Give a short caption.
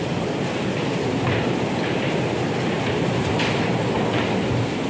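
Electric bumper cars driving around the rink: a steady rolling rumble and whir from the cars.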